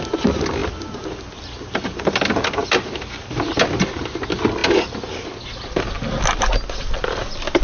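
Scattered clicks, knocks and rustling as hands work the plastic interior trim, connectors and wiring around a car's centre console. A low rumble of the handheld camera being handled comes in during the last couple of seconds.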